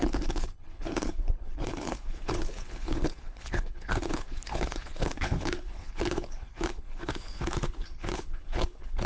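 Hard ice being bitten and chewed, in a rapid, irregular run of sharp crunches, several a second.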